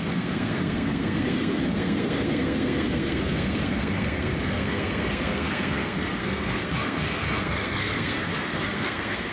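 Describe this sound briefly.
Norfolk Southern freight train's covered hoppers and tank cars rolling past: a steady rumble of steel wheels on rail with clickety-clack over the joints.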